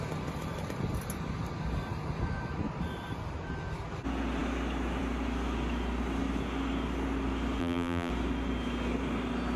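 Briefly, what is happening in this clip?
Steady drone of a fire engine's diesel engine running, a low hum with a steady mid tone.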